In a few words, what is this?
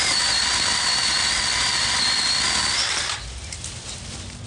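pole saw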